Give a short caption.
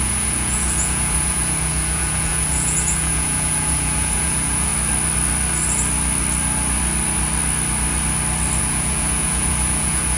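A steady low engine or motor hum runs throughout.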